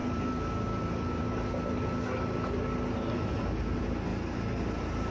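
A steady low machine rumble with a faint, constant high whine over it.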